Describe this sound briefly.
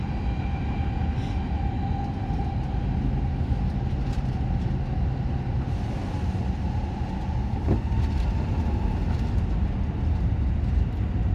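Osaka Metro Chuo Line subway train running through a tunnel, heard from inside the front car: a steady low rumble of wheels on rail.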